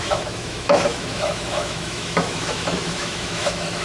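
Shredded cabbage and sausage sizzling in a stainless steel skillet while a spoon stirs through it. There are two sharp knocks of the spoon against the pan, one at the start and one about a second in, and a few lighter clicks after.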